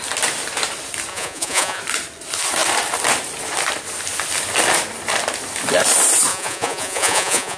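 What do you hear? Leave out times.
Sheet of newspaper crinkling and rustling in irregular crackles as it is pressed down onto a painting and peeled off.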